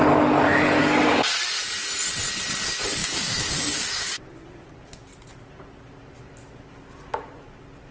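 A power-tool motor spins up with a rising whine, then a Bosch benchtop table saw rips a thin wooden strip lengthwise, a loud hissing cut over a steady whine lasting about three seconds that stops abruptly halfway through. A single light knock follows near the end.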